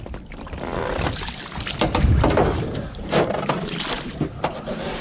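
Splashing water as a hooked trout is netted at the surface beside a small jon boat, with scattered sharp knocks and clatter.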